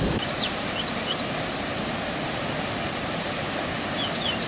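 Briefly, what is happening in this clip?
Floodwater rushing out through a dam's open spillway gates: a loud, steady roar of falling, churning water.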